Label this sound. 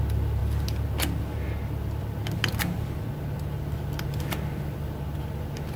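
screwdriver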